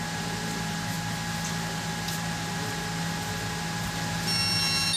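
A steady hum, then, about four seconds in, a Lava keypad phone's power-on tune starts as it boots: a run of bright, clear chime notes.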